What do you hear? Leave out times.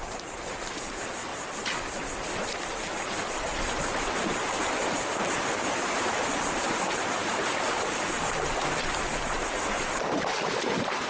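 Steady rush of flowing stream or river water.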